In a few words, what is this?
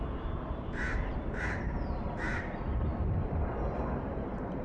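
crow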